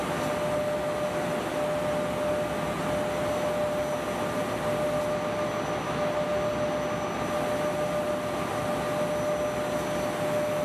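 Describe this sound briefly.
Automated pull-up production machine running: a steady, loud whirring rush of noise with a constant whine over it.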